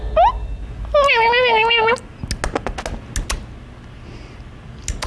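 A short rising squeak, then a longer, wavering meow-like call lasting about a second, followed by a few sharp clicks.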